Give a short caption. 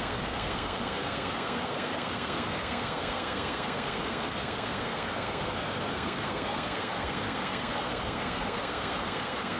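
Waterfall pouring into a stream: a steady, unbroken rush of falling water.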